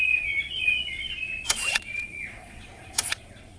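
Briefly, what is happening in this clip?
Birds chirping in a quick series of short, high, falling notes over a steady low background noise.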